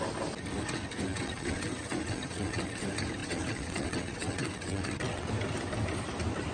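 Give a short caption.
Screw-making machines running, a continuous mechanical clatter and hum of metal-forming machinery.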